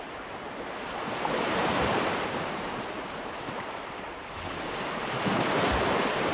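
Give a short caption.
Baltic Sea surf breaking on a sandy beach and washing up the sand.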